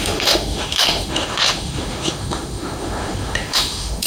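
Close-up chewing of crispy fried pork cracklings (tóp mỡ) with fried rice: a handful of short, irregular crunches.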